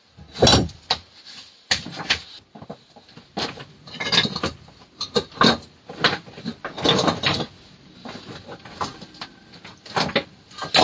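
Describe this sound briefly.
Irregular knocks and clinks of hard objects being handled.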